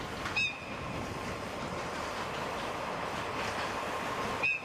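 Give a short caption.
Container freight train hauled by a DD51 diesel locomotive rolling along curved track: a steady rumble of wheels on rail.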